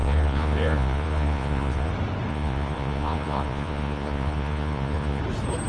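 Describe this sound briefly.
Heavy-haul diesel truck pulling a long oversize trailer slowly past.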